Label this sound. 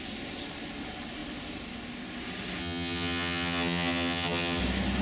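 rain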